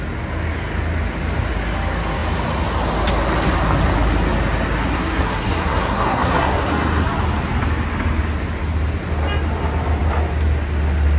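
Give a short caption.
City street traffic: a vehicle passes close by.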